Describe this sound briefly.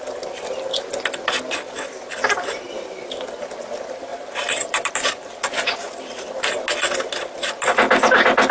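A person eating ramen noodles with a fork.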